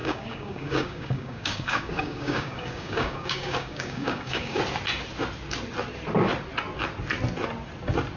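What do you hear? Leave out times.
A person chewing and biting food close to the microphone: faint, irregular wet clicks and small crunches.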